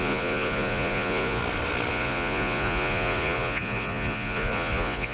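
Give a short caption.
Modified Briggs & Stratton flathead single-cylinder go-kart engine running hard, heard from onboard the kart. Its pitch rises and falls as the throttle opens and lifts through the corners.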